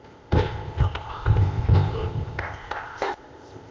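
Table tennis rally: the ball clicking sharply and irregularly off the paddles and table, over low thuds of the players' footwork, starting suddenly about half a second in.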